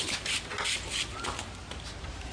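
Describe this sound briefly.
Petrol walk-behind lawn mower being pull-started: a few light clicks and knocks.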